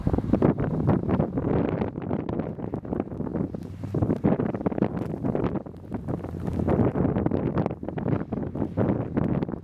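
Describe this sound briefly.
Strong wind buffeting the microphone in gusts, over the W12 engine of a Bentley Continental GTC revving as the all-wheel-drive car slides through snow doing donuts.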